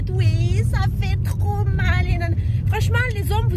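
A woman talking over the steady low rumble of a moving car heard from inside the cabin.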